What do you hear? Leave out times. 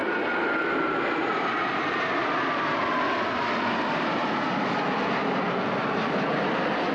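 A formation of eight F-15J Eagle fighters passing overhead, their twin turbofan engines making a loud rushing jet noise.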